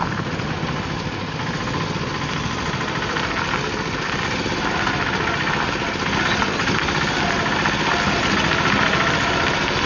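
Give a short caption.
Small goods-carrier and autorickshaw engines running in road traffic.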